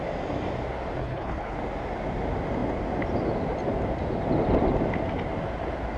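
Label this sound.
traffic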